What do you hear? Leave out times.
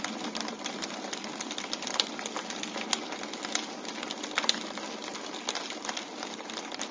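Light rain on a window: a dense, irregular run of quick taps as drops strike the glass, over a steady hiss.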